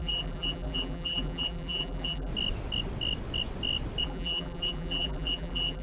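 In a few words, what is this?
chirp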